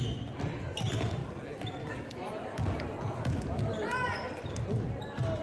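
Basketball dribbled on a hardwood gym floor, a run of low bounces about two a second, with sneakers squeaking on the court about three and a half seconds in and voices of spectators and players in the reverberant gym.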